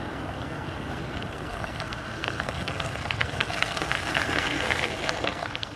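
Distant jet noise from a Boeing 737-800's CFM56-7B turbofans as the airliner rolls out after touchdown: a crackling roar that swells around three to five seconds in, then fades out near the end.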